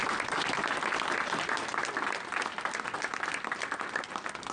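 An audience applauding, breaking out all at once as a speech ends.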